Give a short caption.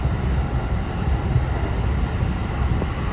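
Running noise of an electric commuter train heard from inside the carriage: a steady low rumble of wheels on rail.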